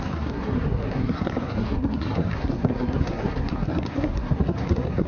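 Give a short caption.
Wind buffeting the microphone of a camera on a moving bicycle: a steady low noise.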